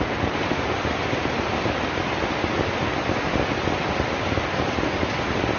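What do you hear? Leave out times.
Heavy rain falling steadily on a thatched roof, an even hiss that does not let up.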